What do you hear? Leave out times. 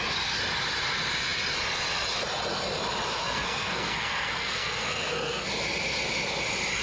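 Abrasive grit-blasting nozzle running continuously: a loud, steady hiss of compressed air and grit striking steel, stripping rust and paint. Its tone shifts now and then.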